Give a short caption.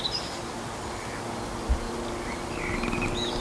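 Songbirds singing in short, quick, high phrases that come and go, over a steady outdoor hiss.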